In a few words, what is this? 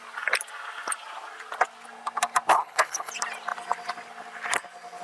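power drill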